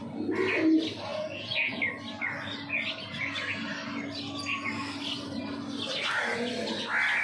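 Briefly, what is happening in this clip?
Birds chirping and calling, many short calls one after another.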